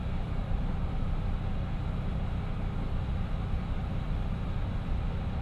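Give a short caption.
A KiHa 54 diesel railcar's twin Niigata DMF13HS engines idling steadily while the train stands still, heard inside the passenger cabin.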